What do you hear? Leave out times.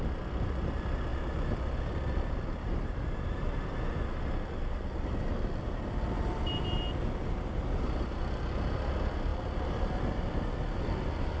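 Motorcycle engine running at road speed under steady wind rush on the rider's camera microphone. The engine note drifts gently up and down with the throttle.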